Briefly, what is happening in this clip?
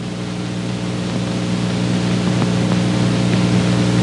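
A steady low electrical hum with hiss, typical of an old optical film soundtrack.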